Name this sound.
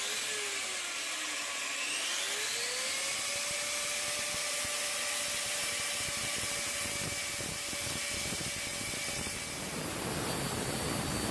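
angle grinder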